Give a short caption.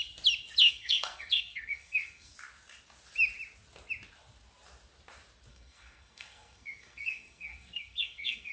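Ducklings peeping: several runs of quick, high peeps, one after another, with short lulls between them.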